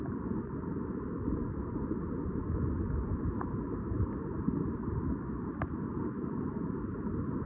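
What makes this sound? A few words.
floodwater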